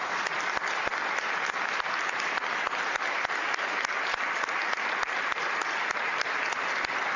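Sustained applause from a chamber full of delegates giving a standing ovation, the many hand claps blending into a steady wash at an even level.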